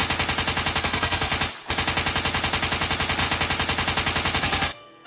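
Rapid machine-gun fire in two long bursts, broken by a short pause about two seconds in.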